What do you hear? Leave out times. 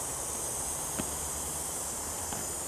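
Air hissing steadily as an Exped pump bag is squeezed, forcing air through the one-way inflation valve into a Trekology UL80 inflatable sleeping mat.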